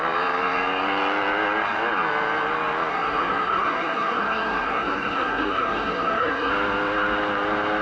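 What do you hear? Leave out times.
50 cc two-stroke racing moped engine at full throttle.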